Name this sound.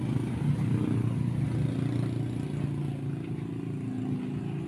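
motorcycle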